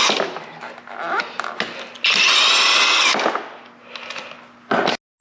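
Kobalt 24-volt cordless impact wrench hammering in short bursts as it spins out the bolts of an M35A2 air pack's end cover: one burst stops just after the start, another runs about a second from two seconds in, and a third starts near the end, with light metal clicks between.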